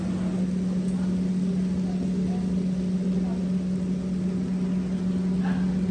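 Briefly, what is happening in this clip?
A steady low-pitched machine hum at an even level.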